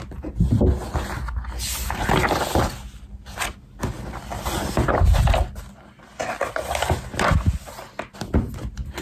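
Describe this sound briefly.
Paperback study books handled on a desk: paper rustling as pages are turned, covers scraping against each other, and a few dull knocks as books are set down.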